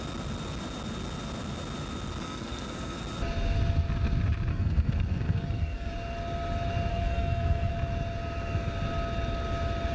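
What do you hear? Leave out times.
Military helicopter in flight, heard from the open gunner's door: a steady turbine whine over the rotor and engine noise.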